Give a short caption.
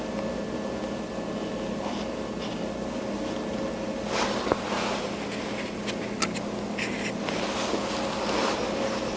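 Steady low mechanical hum of room ventilation.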